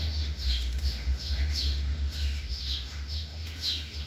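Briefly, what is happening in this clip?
Small birds chirping and calling continuously, many short high chirps following one another quickly, over a steady low rumble.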